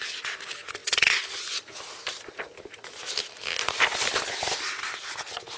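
Paper pages rustling and crinkling as an exam paper is turned over and handled, in two main bouts with short crackles and scrapes.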